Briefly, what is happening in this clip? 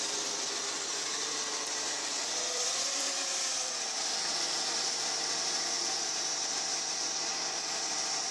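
Farm tractor's diesel engine running while it works a hydraulic log-loading crane and grapple, its engine speed rising and falling a few times as the hydraulics take load.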